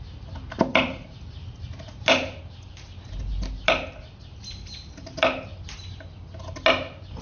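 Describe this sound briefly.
A kitchen knife cutting through raw potato and striking a wooden cutting board.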